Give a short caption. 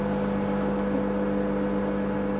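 Steady electrical mains hum with hiss: a constant low buzz of several held tones, unchanging throughout.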